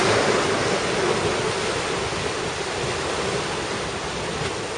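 Heavy surf breaking and churning, a steady rushing wash of large waves stirred up by a typhoon's outer circulation.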